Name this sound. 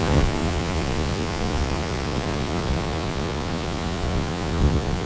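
waterfall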